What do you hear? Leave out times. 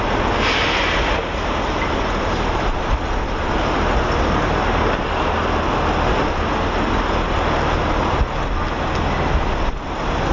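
Steady road traffic and vehicle engine noise.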